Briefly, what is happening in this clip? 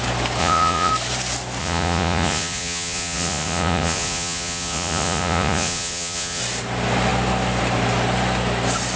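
Excavator's diesel engine running steadily.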